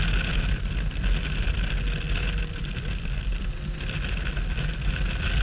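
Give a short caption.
Kawasaki Versys 1000's inline-four engine running at highway speed, heard from onboard under a steady, heavy rush of wind on the microphone.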